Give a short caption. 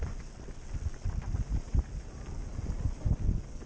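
Wind buffeting the microphone of a camera on a descending mountain bike, with the rattles, knocks and thumps of the bike running fast over a rough dirt downhill trail.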